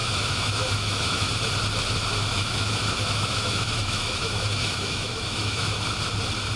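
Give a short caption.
Car driving at highway speed: steady tyre and road noise with a constant low hum, heard from inside the car.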